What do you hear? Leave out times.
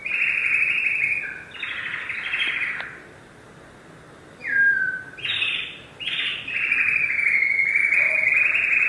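Domestic canary singing: a few short whistled notes and chirps, a brief pause.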